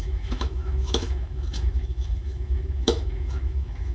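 A few light, irregular clicks and taps of a small part being handled against a plastic battery housing, the sharpest about three seconds in, over a steady low hum.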